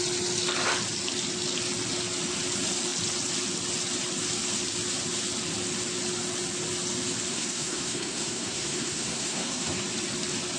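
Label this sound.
frying food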